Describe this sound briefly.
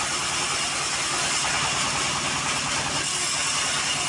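Homemade engine-driven band sawmill running steadily as it rips a teak plank: a continuous machine drone with a low hum and the hiss of the blade in the wood.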